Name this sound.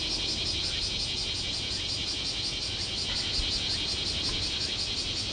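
cicada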